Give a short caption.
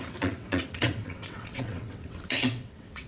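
Table knife sawing through a crispy breaded chicken cutlet on a metal plate.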